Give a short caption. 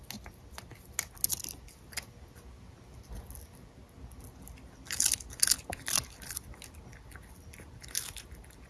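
Domestic cat chewing and crunching a large dried sardine (niboshi).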